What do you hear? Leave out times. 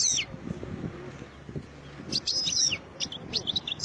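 European goldfinch singing.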